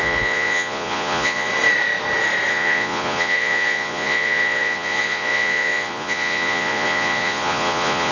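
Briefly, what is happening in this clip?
Motor-driven wire wheel spinning and scratching against a freshly forged steel awl-chisel as it is wire-brushed.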